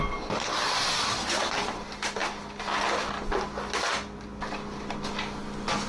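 Plastic shrink-wrap being torn and crumpled off a Cup Noodles cup: a quick run of crackling rustles that eases off about four seconds in.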